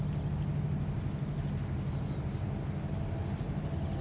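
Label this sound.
ship engine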